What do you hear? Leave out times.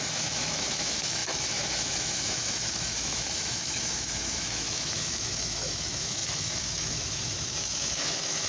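Pork ribs sizzling on grill grates over open flame.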